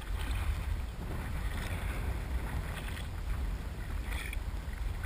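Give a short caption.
Kayak paddles dipping and splashing in the water as a tandem kayak is paddled along, with wind rumbling on the microphone.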